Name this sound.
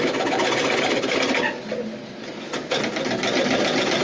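pipe scraping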